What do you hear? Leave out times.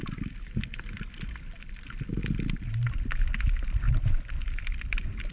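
Underwater water noise picked up by a submerged action camera: muffled sloshing and gurgling with a fine crackle of clicks.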